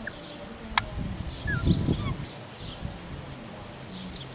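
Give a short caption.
Birds chirping in the background, short high twittering calls scattered throughout, over a low rumble.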